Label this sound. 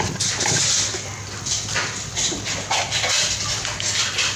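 ladle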